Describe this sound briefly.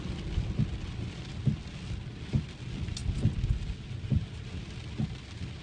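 Heavy rain pelting a car's roof and windscreen, heard from inside the cabin.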